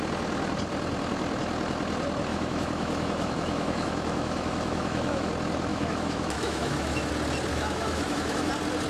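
Truck engine running steadily under road and wind noise, heard from the open, canopied back of the moving truck.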